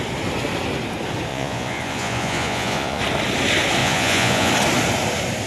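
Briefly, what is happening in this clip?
Small sea waves breaking and washing up a sandy shore, with wind buffeting the microphone.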